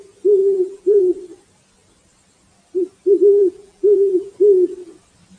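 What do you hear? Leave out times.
An owl hooting: two phrases of four low hoots each, the first note of each phrase short and the rest longer.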